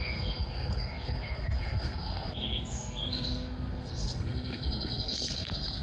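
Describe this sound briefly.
Small songbirds chirping and calling.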